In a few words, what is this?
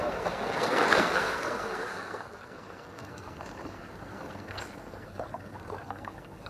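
waves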